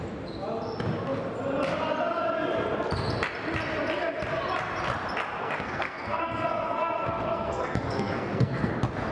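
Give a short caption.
Basketball game play: a ball being dribbled and bounced on the court floor, with indistinct voices of players and spectators calling out over it.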